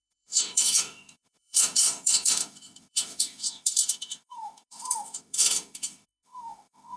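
Small steel nut and washers clicking and clinking against a bolt and a steel bracket plate as they are set in place and threaded on by hand, in several short clusters of clicks.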